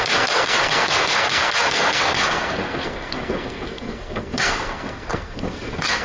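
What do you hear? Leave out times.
Gunfire on a shooting course.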